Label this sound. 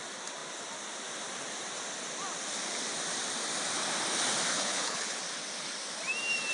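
ocean surf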